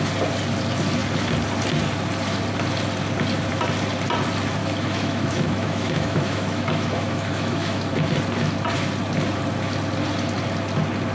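Cubes of pork frying in a non-stick pan, sizzling steadily, while two wooden spatulas stir and turn them, with scattered light scrapes and knocks of the spatulas against the pan.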